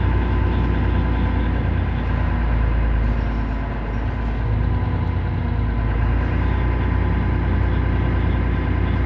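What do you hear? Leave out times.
Diesel engine of a Mercedes-Benz Citaro O530 city bus idling steadily while the bus stands still.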